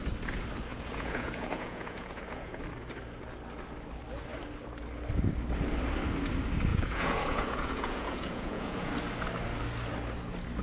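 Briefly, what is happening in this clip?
Mountain bike rolling fast down a loose gravel and dirt trail: tyres crunching over stones and the bike knocking and rattling over bumps, with wind rushing over the microphone.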